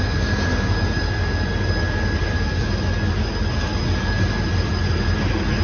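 Loaded freight tank cars rolling past close by: a loud, steady rumble of steel wheels on the rails, with a faint steady high tone running over it.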